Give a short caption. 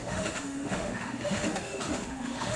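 ProForm Crosswalk Sport treadmill running at low speed under a walker.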